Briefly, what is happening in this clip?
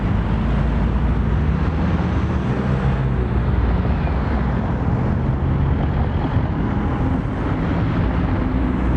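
Street traffic at a junction: cars driving past close by, with engine and tyre noise.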